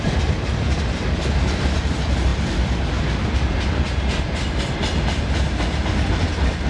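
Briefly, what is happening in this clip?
Freight train wagons rolling past close by: a steady heavy rumble with a rapid clickety-clack of wheels over the rail joints.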